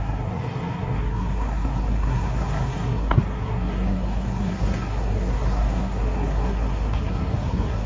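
A small engine running steadily on the boat, a constant even hum, with one short sharp click about three seconds in.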